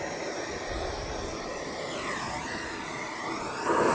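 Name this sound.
vacuum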